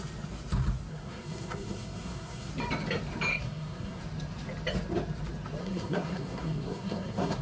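Restaurant background: a steady low hum with scattered light clinks of tableware and faint voices, and one sharp knock about a second in.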